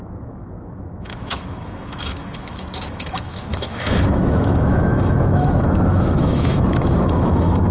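Keys jangling and clicking in a front-door deadbolt from about one and a half seconds in, then the door opens and steady traffic noise from outside comes in, much louder, with a low hum.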